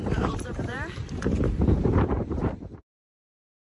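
Wind buffeting the phone microphone, with some voice sounds mixed in. The sound cuts off suddenly to silence about three seconds in.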